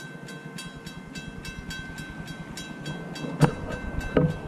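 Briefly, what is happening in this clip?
Railroad grade-crossing bell ringing in a steady, even rhythm as a train approaches.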